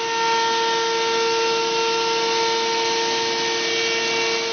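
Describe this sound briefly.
Compact router on a CNC gantry spinning up to speed with a rising whine, over the steady drone of a dust collector.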